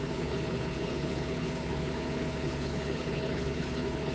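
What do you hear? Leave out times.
New Holland TS6020 tractor's diesel engine running steadily under load while pulling a corn planter, heard from inside the cab: an even drone with a constant tone over it.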